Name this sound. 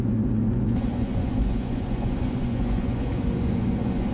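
car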